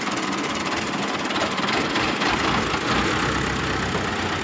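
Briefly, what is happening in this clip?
Farm tractor engine running steadily under load as it pulls a tine cultivator through tilled soil.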